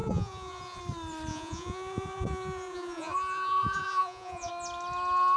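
A domestic cat's long, drawn-out yowl in a territorial stand-off with another cat: one unbroken, wavering wail that steps up in pitch about three seconds in and carries on. A few short low thumps sound under it.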